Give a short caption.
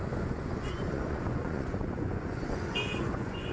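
Steady engine and road noise of an auto-rickshaw ride through traffic.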